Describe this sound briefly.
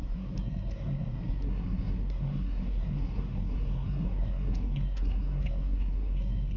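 Steady low rumble of a car's engine and tyres on the road, heard from inside the cabin.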